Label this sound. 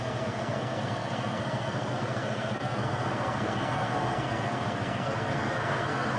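vehicle engine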